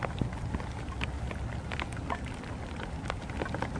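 Pouring rain: a steady hiss with scattered, irregular drops ticking sharply on nearby surfaces.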